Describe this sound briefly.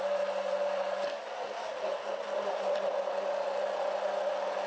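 Hand-held immersion blender running steadily in a tall beaker, puréeing a vegetable soup into a smooth cream.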